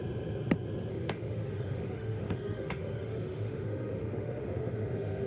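2 kW diesel air heater running steadily inside a closed, insulated hard case: a low, even hum from its blower and burner, with the fuel pump barely heard. A few short, sharp clicks come in the first half, the loudest about half a second in.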